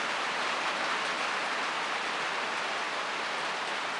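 Rain falling steadily, a loud, even hiss that does not let up.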